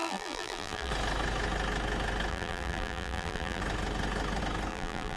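A truck engine idling steadily, after a brief opening sound with gliding pitch in the first second; it fades out near the end.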